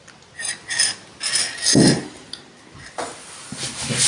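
Cross-stitch canvas being handled while a thread is finished off: a few short rustles of thread and fabric, with one sharp thump about two seconds in, the loudest sound.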